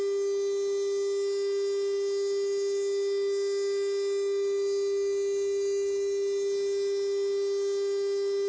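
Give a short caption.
Three-horn STL-10 tornado warning siren sounding a loud, steady tone at one constant pitch during a test.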